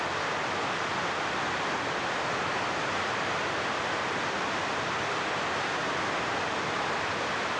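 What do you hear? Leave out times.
River rapids: high water rushing and churning over rocks, a steady, even rush of whitewater.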